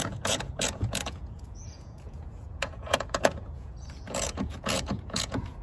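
A hand ratchet clicking in three short runs, with brief pauses between, as a nut is tightened onto a car battery's negative terminal post.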